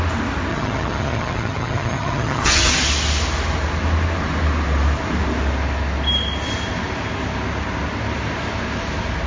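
Steady low rumble of traffic on a covered airport curbside roadway, with a bus's air brakes hissing for about a second, about two and a half seconds in.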